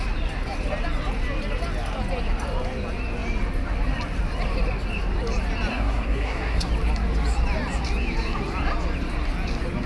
Birdsong, Voice conversations between elderly, Many tourists and residents to enter the park, Binaural recording, Zoom H6+ Soundman OKM II